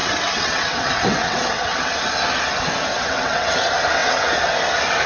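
LNER A4 Pacific steam locomotive No. 4464 giving off a loud, steady hiss of steam as it creeps forward.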